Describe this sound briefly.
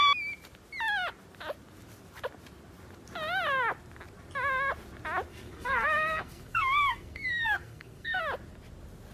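Two-day-old West Highland White Terrier puppy crying.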